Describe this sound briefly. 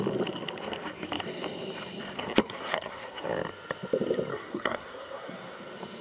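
Scuba diver breathing through a regulator underwater.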